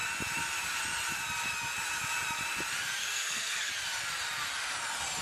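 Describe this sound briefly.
Crankshaft grinder and belt polisher running, with a 400-grit belt and rouge polishing a crankshaft rod journal down to final size.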